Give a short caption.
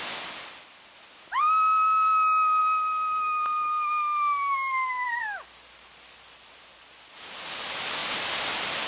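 A large waterfall runs with a steady rushing roar.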